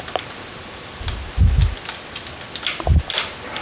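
A few faint, scattered computer keyboard keystrokes and clicks, with two soft low thumps, about one and a half seconds in and about three seconds in.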